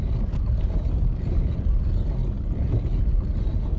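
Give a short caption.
Steady low rumble of wind buffeting the microphone on a moving bicycle, mixed with the bicycle's tyres rolling over cracked asphalt.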